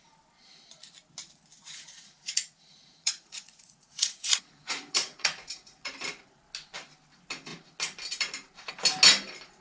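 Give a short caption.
Metal tools and bicycle parts clinking and clattering by hand, an irregular string of sharp clicks and clanks.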